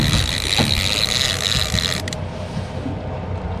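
Wind rumbling on the microphone, with a faint, steady high whine that stops about two seconds in and comes back near the end.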